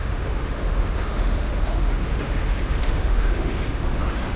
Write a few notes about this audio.
on abridge across the prinsengracht channel, traffic and people on the street. a boat crossing the bridge. international city scapes - social ambiences and topographic field recordings